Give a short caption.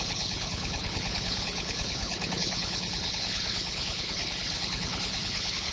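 Large homemade circular saw bench ripping teak boards lengthwise: a steady low machine hum with a higher ripping sound from the blade in the wood.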